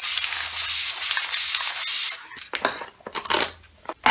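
Aerosol can of black spray paint hissing steadily through a stencil for about two and a half seconds, then stopping. After that come short rustling sounds and one louder sharp noise near the end, as the taped stencil is pulled off.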